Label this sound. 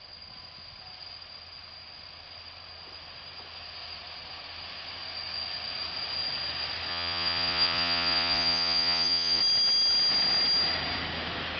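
freight train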